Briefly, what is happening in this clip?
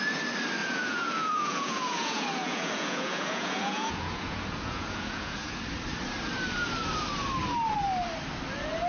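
Police sirens on vehicles moving through traffic.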